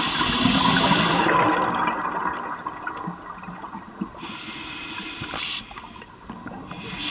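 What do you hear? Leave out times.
Scuba diver breathing underwater through an open-circuit regulator.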